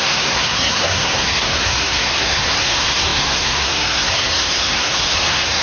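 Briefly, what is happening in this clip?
Splashing water of a small waterfall trickling down a clay bank.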